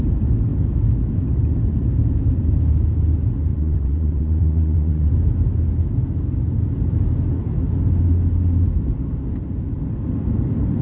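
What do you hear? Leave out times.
Cabin noise of a Boeing 737 MAX 8-200's CFM LEAP-1B engines at takeoff thrust, with the steady low rumble of the takeoff roll.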